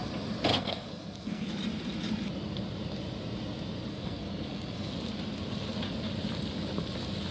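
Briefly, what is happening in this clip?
JCB 3DX backhoe loader's diesel engine running steadily while its backhoe bucket digs through loose earth and stones. A few short knocks of the bucket against rock come through.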